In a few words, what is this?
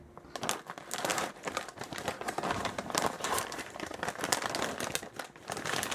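chip bag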